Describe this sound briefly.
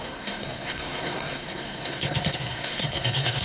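Triple fusee bracket clock movement running on the bench: a stream of mechanical clicks and rattles from its chime train.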